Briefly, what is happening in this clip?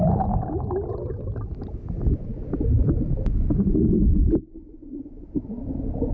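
Underwater sound from a GoPro held in a shallow flowing stream: muffled gurgling and rushing water with wavering, warbling tones, bubbles and knocks against the camera.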